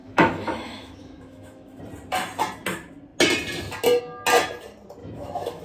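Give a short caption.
Dishes and utensils being handled and set down, a series of separate clatters and clinks, several with a short ringing tone.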